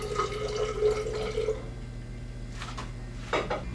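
Water poured from a small glass into a tall glass graduated cylinder of whiskey, a steady trickle with a ringing tone for about two seconds. A short glassy knock follows about three and a half seconds in.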